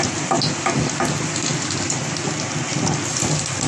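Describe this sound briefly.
Drops of thin gram-flour (besan) batter falling through a perforated pan into hot ghee, sizzling and crackling as boondi fry.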